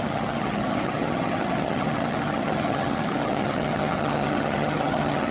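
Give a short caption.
Scania truck's diesel engine pulling a heavily loaded lowboy trailer up a hill, loud and steady.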